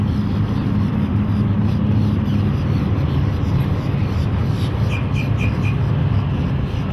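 Twin MerCruiser 7.4L MPI big-block V8 inboards of a 2000 Formula 330 SS cruiser running at speed, a steady low engine drone with water noise as the boat passes.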